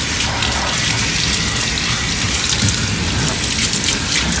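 Water running steadily from a kitchen faucet's pull-down sprayer, rinsing a beagle puppy's coat and splashing into a stainless steel sink.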